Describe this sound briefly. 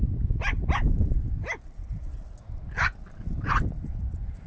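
Yorkshire terrier yapping: about seven short, high-pitched yaps in scattered pairs, over a steady low rumble.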